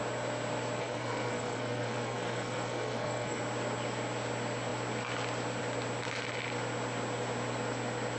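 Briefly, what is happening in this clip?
Aquarium pumps and filters running, a steady low hum, with a few short clicks and knocks from handling the camera.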